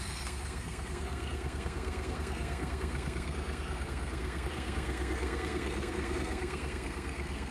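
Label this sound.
motorcycle engine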